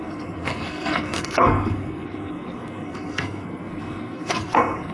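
A kitchen knife cutting through a red onion and knocking on a wooden cutting board: a few separate chops, the loudest about one and a half seconds in, another midway, and two close together near the end, with a soft scrape of the blade before the first one.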